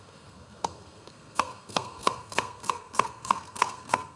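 Kitchen knife chopping an onion on a cutting board. Two single knocks are followed, about one and a half seconds in, by a steady run of sharp strokes, about three a second.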